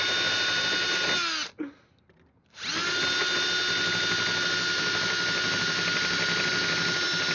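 Milwaukee cordless drill spinning a twist bit through a carbon fiber radiator cooling plate, drilling out a mounting hole: a loud, steady motor whine that stops briefly about two seconds in, then spins up again and runs on steadily.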